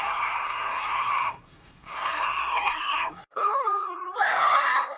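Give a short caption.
An elderly woman's voice screeching long, shrill mock eagle calls at the sky, four drawn-out screams in a row.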